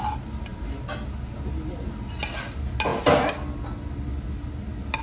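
Metal utensil clinking and scraping in a frying pan as stir-fried seafood and vegetables are served onto a plate of noodles: a few sharp clinks and one louder scrape about halfway through, over a steady low hum.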